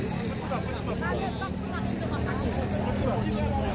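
Voices talking in the background over a steady low hum of an idling vehicle engine.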